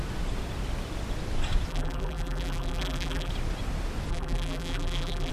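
Chain fish stringer being hauled up beside a boat: scattered metallic clinks of the chain and bass splashing and thrashing at the surface, over a steady low rumble.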